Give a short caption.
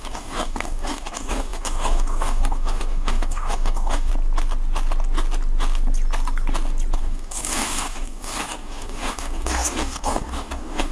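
Close-miked biting and chewing of a block of coloured ice, with dense crackling and crunching throughout.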